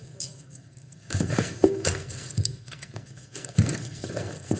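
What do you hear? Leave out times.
Plastic delivery packaging and a taped cardboard box being torn open and handled, a continuous crinkling and rustling with sharp crackles and tearing.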